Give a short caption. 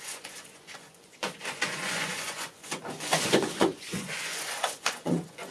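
Foil-faced bubble insulation being handled and pressed by hand onto a bus wall.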